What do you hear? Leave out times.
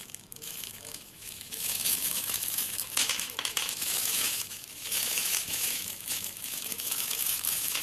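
Clear plastic bag crinkling as hands open and rummage in it, with lumps of dry clay rattling and clinking against each other inside.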